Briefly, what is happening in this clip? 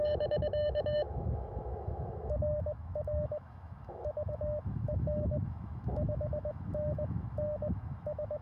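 Morse code (CW) from the speaker of an Icom HF transceiver tuned to the 20-metre CW segment: a single steady tone, switched rapidly on and off, over band static.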